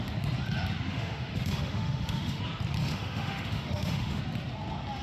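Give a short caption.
Echoing indoor-hall hubbub of children's and onlookers' voices, with scattered thumps of a ball on the hard court floor.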